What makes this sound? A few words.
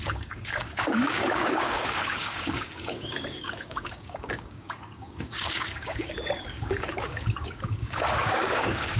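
water splashing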